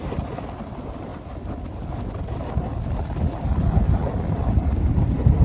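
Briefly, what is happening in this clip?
Wind buffeting the microphone of a camera carried at speed down a ski slope: a steady low rumbling rush that swells and fades.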